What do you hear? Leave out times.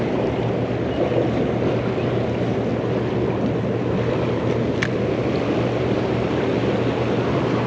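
Steady rush of turbulent water churning in the tailwater below a dam.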